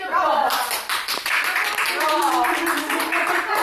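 A small group clapping, the claps starting about half a second in and running on fast and uneven, with voices calling out over them.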